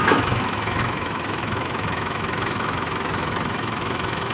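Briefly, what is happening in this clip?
Tractor diesel engine running steadily.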